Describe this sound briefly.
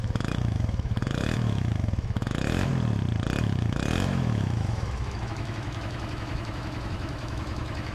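Hero RF70's 70cc four-stroke single-cylinder engine running smoothly, blipped up and down several times.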